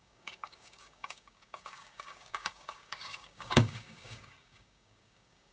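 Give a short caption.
A pen stirring shaving foam into white glue in a plastic tub: faint, irregular clicks and scrapes against the tub.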